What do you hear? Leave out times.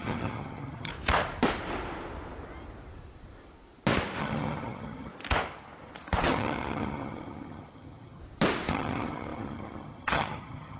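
Aerial firework shells bursting in a fireworks display.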